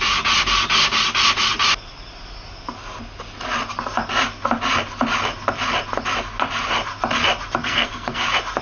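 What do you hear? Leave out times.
Hand sanding wood with sandpaper. It starts as separate back-and-forth scraping strokes.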